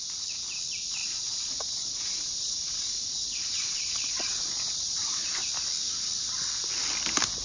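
Insects trilling in a steady high chorus. Runs of short, quick falling chirps come at a few points, and there is one sharp click near the end.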